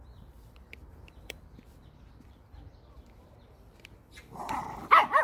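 A Pomeranian barking in a quick run of about four high yaps near the end, each rising and falling in pitch.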